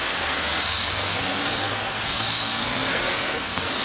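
Steady outdoor background hiss with faint high-pitched swells every second or so.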